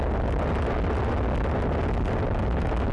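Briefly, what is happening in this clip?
Wind rushing over a handlebar-mounted action camera's microphone at racing speed: a loud, steady low rumble and hiss with no letup.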